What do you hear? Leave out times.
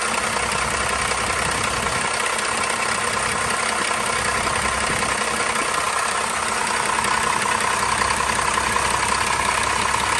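1989 first-generation 12-valve Cummins 5.9 L inline-six turbo diesel idling steadily, run for the first time in a while.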